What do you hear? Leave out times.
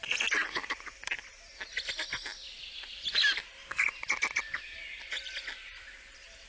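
Forest songbirds singing and chirping, with a faint steady hum underneath.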